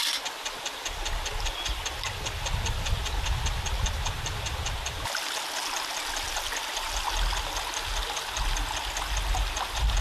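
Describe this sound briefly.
Wind buffeting the microphone in uneven gusts of low rumble over a faint steady hiss.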